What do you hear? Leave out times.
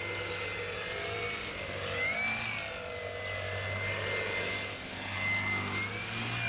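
Brushless outrunner electric motor and 12x6 propeller of a small foam RC airplane whining in flight. The pitch wavers up and down with throttle.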